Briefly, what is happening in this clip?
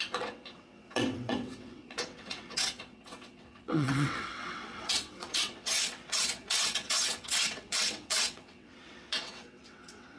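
Hand wrench working the bolts of a steel guard on a Brunswick A2 pinsetter.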